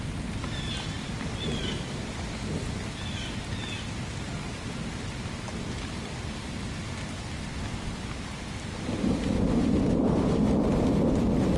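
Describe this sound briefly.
Thunder over steady rain.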